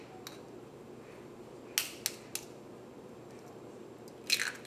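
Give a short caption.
A hen's egg cracked against a fork over a stainless steel bowl.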